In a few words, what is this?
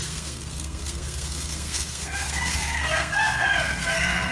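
rooster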